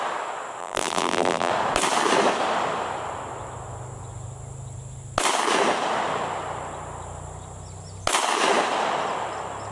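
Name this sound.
pistol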